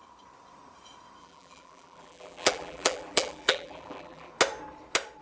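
Hand hammer striking a red-hot steel bar on the anvil, about six ringing blows from about halfway in: four in quick succession, then two more spaced apart. The blows forge the bend that starts the curved bit of a pair of bolt tongs.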